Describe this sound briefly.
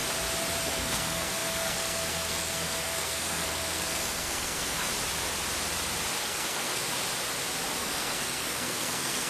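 Steady, loud rush of a waterfall pouring into a rocky plunge pool.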